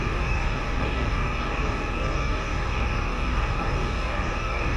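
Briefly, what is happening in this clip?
Cabin noise of a tour helicopter in steady flight: the turbine engine and rotor make a constant low drone, with several steady high whining tones above it.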